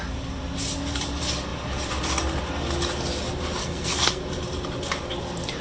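Hands opening a small white cardboard box and handling its contents: faint rustling and scraping of card with a few soft clicks.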